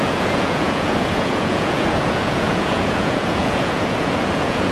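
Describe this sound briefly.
Whitewater rapids rushing steadily: a continuous, even noise of churning water.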